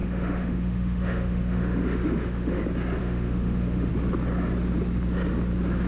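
A steady low mechanical hum, made of several constant low tones, with faint irregular sounds above it.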